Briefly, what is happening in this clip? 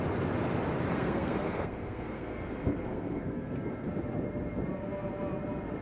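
Water of the Zambezi rushing over the lip of Victoria Falls, a dense, steady rush.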